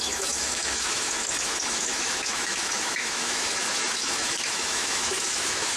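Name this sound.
frying potatoes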